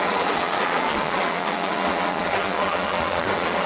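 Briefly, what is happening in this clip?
Electric hand mixer running steadily, mixing a crumbly dough in a stainless steel bowl, with a few light clicks.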